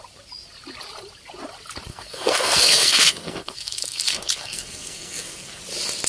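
Water sloshing and splashing as a wet cast net is hauled out of a shallow pond onto the muddy bank, with a loud burst of splashing about two and a half seconds in. Fainter dripping and squelching follow as the net lies on the mud.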